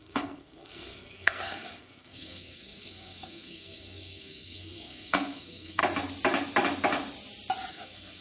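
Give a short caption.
A wooden spatula scraping and tapping cooked beet paste out of a nonstick frying pan into a bowl, in short clusters of strokes, over a steady sizzle from the still-hot pan.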